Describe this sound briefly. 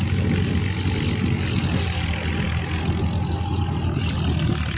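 Diesel tractor engine running steadily under load as the tractor tills a field.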